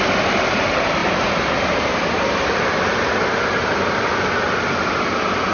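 Modified LML Duramax 6.6 L V8 turbodiesel idling on a chassis dyno under a steady rush of noise, with a high whine slowly falling in pitch.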